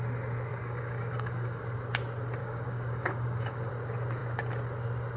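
A few soft clicks and taps of school supplies and packaging being handled and unpacked, over a steady low room hum.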